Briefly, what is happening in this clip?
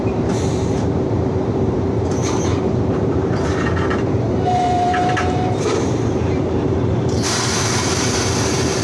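Electric locomotive easing up to a passenger carriage to couple.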